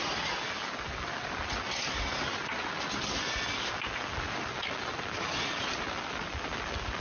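Steady rain falling, an even hiss with scattered sharp drips and taps over it.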